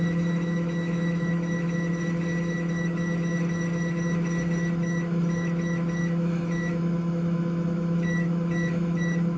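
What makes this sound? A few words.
microwave oven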